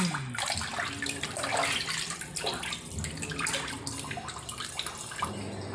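Water splashing and sloshing in an irregular way as hands rub and rinse raw chicken pieces in a sink full of water. A short falling tone sounds at the very start.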